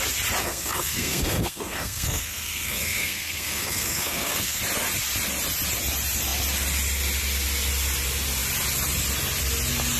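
Foredom industrial flex shaft spinning a rotary bur that grinds into wood: a loud, high rasping hiss over a low motor hum. The hiss comes in short surges at first, then runs steadily, and cuts off sharply near the end.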